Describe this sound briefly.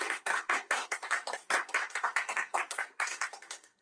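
A small audience clapping.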